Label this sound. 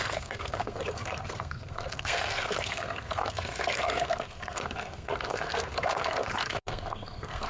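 running water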